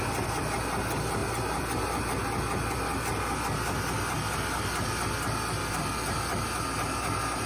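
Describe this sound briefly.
Duplicating lathe running steadily, its ring cutter head shaping a spinning wooden baseball bat blank.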